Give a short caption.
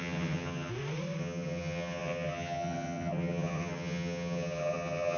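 Electric motor and propeller of an Emax-powered RC aircraft, heard from on board, whining loudly; its pitch drops and climbs again a couple of times with the throttle during aerobatics.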